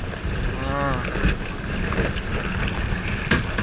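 Wind rumbling on the microphone of a kayak on the river, with water noise. A brief pitched, voice-like sound comes about a second in, and a single sharp knock near the end, such as a paddle striking the hull.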